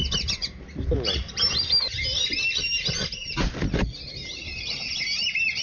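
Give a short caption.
A flock of whistling ducks calling together, with many overlapping high, curving whistles.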